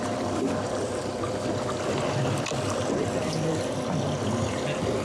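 Fishing boat under way at sea: a steady motor hum and water rushing along the hull. Two short sharp knocks, about a fifth of half a second in and about two and a half seconds in.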